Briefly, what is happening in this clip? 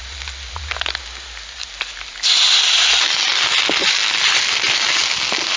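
Fajita filling frying in a pan on a small camp stove.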